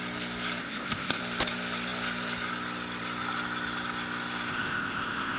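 ECM Mechanika V Slim heat-exchanger espresso machine at work: its vibration pump hums steadily as a shot pulls, under the steady hiss of the steam wand frothing milk in a small stainless pitcher.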